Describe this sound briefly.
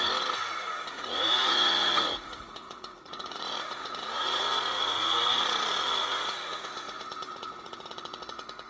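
Holzfforma 372 XP two-stroke chainsaw running, its engine pitch rising and falling again and again as it is revved.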